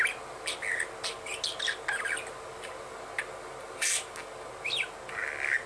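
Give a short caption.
Budgerigar chattering: a quick, rambling run of soft chirps, clicks and warbles, the budgie's mumbled attempt at talking.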